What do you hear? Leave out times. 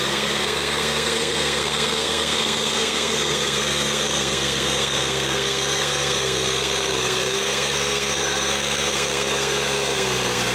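Kubota tractor's diesel engine working through a flooded rice paddy, running steadily under load.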